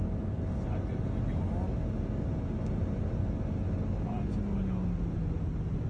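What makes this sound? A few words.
car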